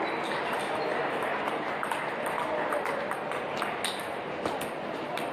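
Table tennis rally: the ball clicking sharply off paddles and table in quick, uneven succession, mostly from about one and a half seconds in. Behind it, the steady murmur of voices and the clicks of other games carry through a large hall.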